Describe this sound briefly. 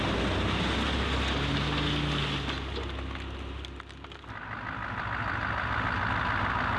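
Scania R620 truck with a truck-mounted Bruks wood chipper running and chipping branches, its engine note shifting under load.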